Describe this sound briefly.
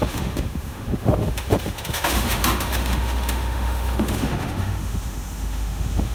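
Mack LE garbage truck with an Amrep Octo automated side-loader arm, its diesel engine running steadily with repeated metal clanks and knocks from the arm and carts.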